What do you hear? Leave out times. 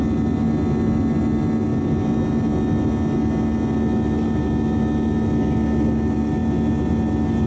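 Boeing 737-700's CFM56-7B turbofan engines at climb power shortly after takeoff, heard inside the cabin: a steady drone over a rush of air, with constant hum tones that do not change.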